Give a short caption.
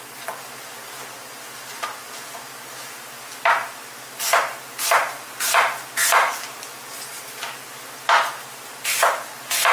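Chef's knife slicing apples on a wooden cutting board: a run of sharp, irregular knocks as the blade cuts through and meets the board.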